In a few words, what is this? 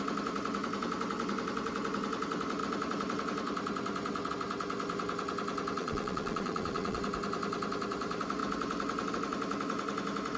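embroidery machine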